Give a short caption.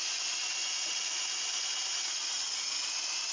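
Hand-held electric drill with a 5 mm bit drilling out a broken steel bolt lodged in an aluminium motorcycle cylinder.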